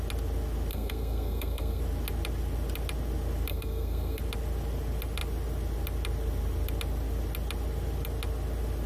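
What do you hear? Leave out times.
Buttons on a Lancia Lybra's climate-control panel clicking, pressed over and over at an uneven pace to step through the unit's self-diagnosis readouts. A steady low hum inside the car runs underneath.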